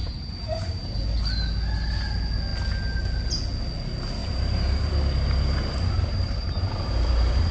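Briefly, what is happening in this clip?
An insect, typical of a cricket, trilling one steady high note throughout, over a low rumble that swells and fades a few times.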